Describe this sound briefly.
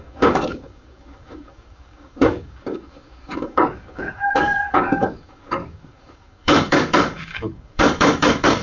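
Steel blade tapping the sheet-metal door of a Mitsubishi L300 van to work out a dent without breaking the paint. A few scattered taps come first.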